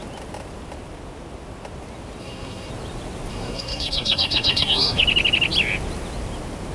Soundscapes > Nature
A recording at RSPB Campfield Marsh.